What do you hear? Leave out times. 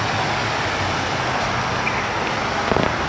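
Steady outdoor city background noise with a low hum of traffic, broken by a few sharp knocks or clicks.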